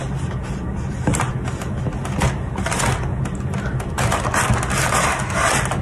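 A few light clicks and taps from kitchen things being handled on a countertop, with more of them near the end: an electric hand mixer being moved aside and a glass bowl of desiccated coconut being reached for.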